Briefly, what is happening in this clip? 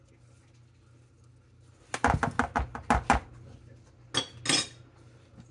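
Metal seasoning shaker being shaken and knocked over a mixing bowl.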